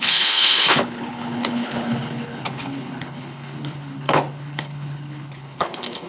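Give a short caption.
Hand cutting of a thin aluminium composite panel sheet with a blade: irregular scraping and scoring strokes.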